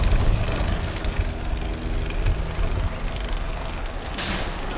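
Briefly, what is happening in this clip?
Recumbent trike rolling along a paved trail: a low rumble of tyres and wind on the microphone with a faint steady whine, broken by several short knocks and rattles from the trike's windshield banging at its bottom mount.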